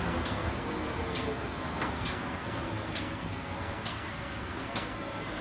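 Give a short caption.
Hong Kong MTR M-Train electric multiple unit pulling into the platform and slowing to a stop: a rumble with a whine that falls in pitch as it brakes, and a run of wheel clicks.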